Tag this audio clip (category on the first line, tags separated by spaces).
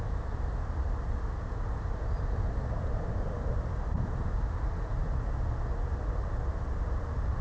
Soundscapes > Nature
raspberry-pi phenological-recording nature alice-holt-forest meadow soundscape field-recording natural-soundscape